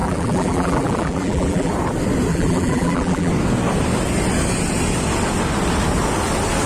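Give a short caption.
Steady, loud wind rush over the microphone of a camera carried on a moving motorcycle, with the motorcycle's road and engine noise beneath it.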